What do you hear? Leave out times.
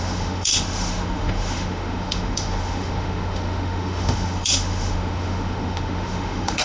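Scattered small clicks and taps, as of tools or a phone being handled on a work bench, over a steady low electrical hum.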